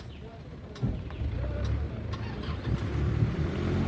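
A motor vehicle engine running close by, its low hum growing steadily louder, with a few sharp clicks over it.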